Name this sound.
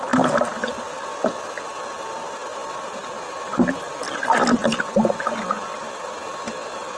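water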